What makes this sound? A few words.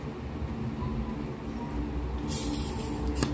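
soda bottle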